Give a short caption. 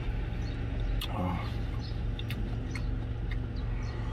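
A person sipping and slurping hot broth from a cup noodle, with swallowing and small wet mouth clicks.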